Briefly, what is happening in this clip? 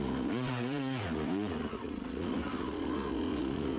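Yamaha YZ250 two-stroke dirt bike engine revving hard.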